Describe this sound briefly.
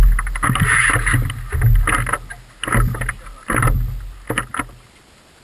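Water splashing and slapping against a stand-up paddleboard and its paddle as the board is paddled, with wind rumbling on the microphone.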